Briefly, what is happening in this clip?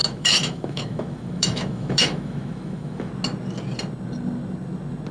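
Cutlery and china clinking at a dinner table: irregular light clinks of utensils against plates and dishes, over a low steady hum.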